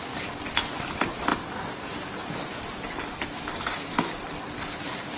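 Newborn puppies stirring in straw bedding: scattered soft clicks and rustles over a steady background hiss, with one sharper click near the end.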